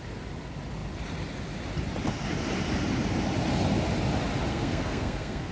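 Surf breaking and washing up against the hull of a beached fishing boat at the water's edge. A wave swells to its loudest in the middle and then eases off.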